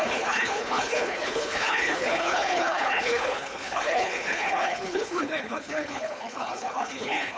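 Several voices talking at once, a steady babble of overlapping chatter with no single clear speaker.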